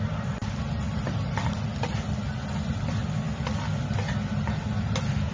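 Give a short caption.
Vegetables and rice being stir-fried in a pan: sizzling, with frequent short scrapes and taps of the spatula against the pan, over a steady low rumble.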